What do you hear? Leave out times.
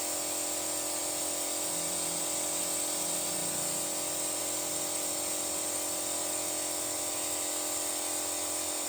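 Steady mechanical whine with a constant high hiss from the compressed-air engine-flush rig feeding cleaning fluid into a Toyota Yaris engine.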